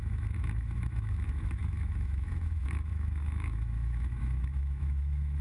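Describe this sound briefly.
ATV engine running as it rides along the trail.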